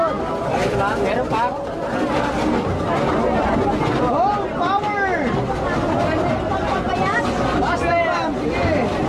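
Several people chattering at once, with overlapping voices, over a steady low mechanical noise from a pedal-powered PET bottle shredder being pedalled.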